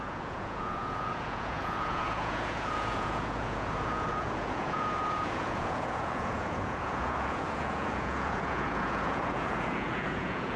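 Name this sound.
jet airliner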